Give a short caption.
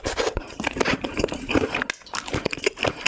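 A fast, irregular run of clicks and taps, like hooves or knocking on a hard surface.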